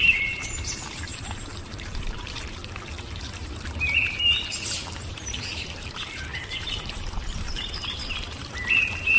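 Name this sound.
birds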